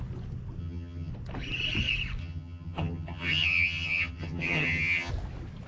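Fishing reel whirring in three short bursts as line is wound, over the steady low hum of the boat's idling engine.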